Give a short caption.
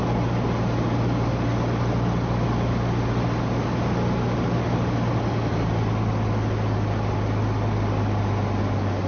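Cessna 150H's four-cylinder Continental O-200 engine and propeller droning steadily, heard inside the cabin on approach to landing.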